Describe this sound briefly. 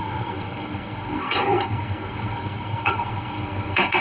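Metal fork clinking against a frying pan.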